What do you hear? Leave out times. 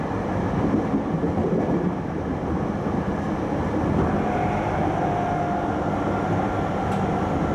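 Running noise heard inside an E231-1000 series electric train's motor car at speed: a steady rumble of wheels on rail and body noise.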